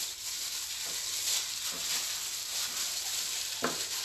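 Clear plastic food-prep gloves rustling and crinkling as hands rub a spice marinade into a raw mackerel, with wet smearing sounds and one sharp knock near the end.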